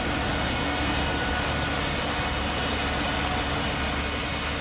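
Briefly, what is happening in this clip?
Rover 1S60 gas turbine engine, about 60 hp, running steadily under load with a high whine as it powers the tractor and rear rototiller.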